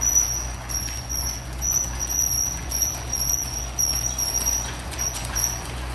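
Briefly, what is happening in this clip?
Chain-link slide gate rolling shut under a LiftMaster CSL24U gate operator, still on its original drive sprocket.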